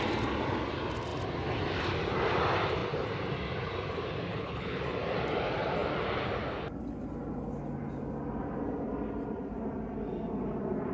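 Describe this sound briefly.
Military jet flying over, its engine noise loud and swelling several times, with a thin whine that slowly falls in pitch.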